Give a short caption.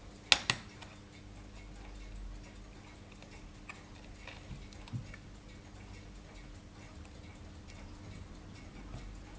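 Sharp metallic clicks of steel tweezers touching watch parts and the movement holder.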